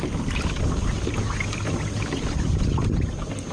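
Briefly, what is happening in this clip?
Low wind rumble on the microphone of a kayak on open water, with scattered light knocks from the boat.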